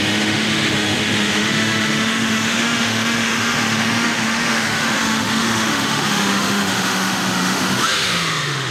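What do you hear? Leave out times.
Turbocharged Farmall super stock pulling tractor engine running at full throttle under load down the track.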